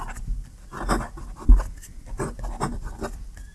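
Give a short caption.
Wing Sung 698 fountain pen with a gold fine nib writing on paper: a faint scratching of pen strokes with short pauses between them, neither quiet nor loud for a fountain pen, the nib giving some feedback on the paper.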